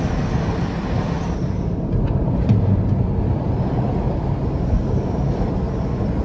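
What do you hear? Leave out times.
Steady road and engine noise of a moving car heard from inside the cabin.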